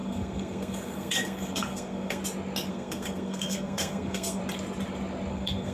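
Metal spoons and forks clinking and scraping on stainless-steel plates while eating, a scatter of sharp clinks with the loudest about one and a half seconds in and again at about four seconds.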